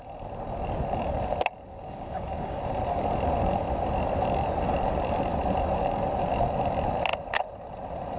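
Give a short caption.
A motorcycle on the move: wind rushing over the microphone and road noise, with the engine running underneath.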